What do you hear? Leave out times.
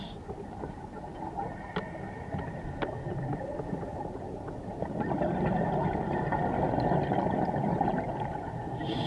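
A scuba diver's regulator breathing underwater, slow and regular.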